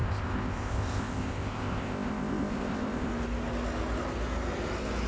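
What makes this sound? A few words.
rumble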